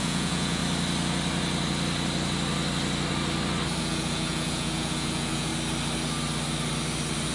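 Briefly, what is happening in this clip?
Wood-Mizer LT15 portable band sawmill running steadily while its band blade saws boards from a log. The engine note shifts slightly a few times.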